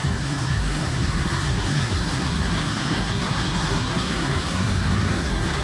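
John Deere 7830 tractor's six-cylinder diesel running steadily under load while pulling a round baler through a windrow, with the baler's pickup and chamber machinery mixed in.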